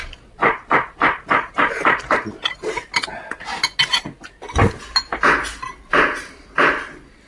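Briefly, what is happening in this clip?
Balut eggshell being cracked and picked off by hand over a ceramic bowl: a run of short crackles and clicks.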